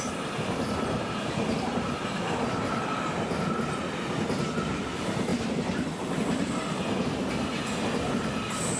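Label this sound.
freight train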